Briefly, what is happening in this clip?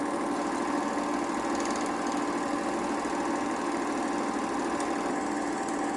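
Steady whirr and clatter of an 8mm film projector running the reel.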